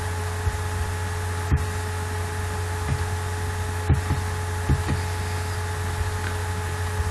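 Steady low electrical hum with faint whining tones above it, broken by about eight short, sharp clicks of a computer mouse.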